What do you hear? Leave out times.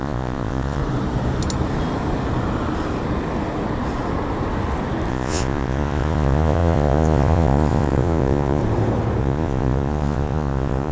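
Road traffic noise: cars passing on a busy road in a steady roar.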